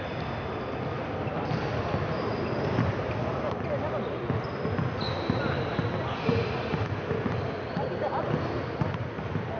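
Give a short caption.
Basketball gym ambience during free throws: chatter from players and spectators, a basketball bouncing on the hardwood floor, and short high squeaks from sneakers.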